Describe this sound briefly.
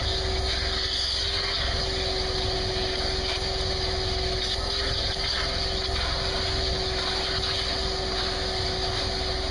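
Shop vacuum running steadily, with a constant whine, as its hose is drawn over a short-haired dog's coat to suck up loose hair.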